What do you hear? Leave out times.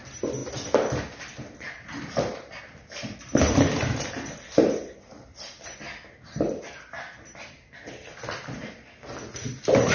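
Cairn Terrier puppy playing with a plastic ball on a hardwood floor: irregular knocks and clatter of the ball and the dog's paws and claws on the boards, with short dog vocal sounds now and then.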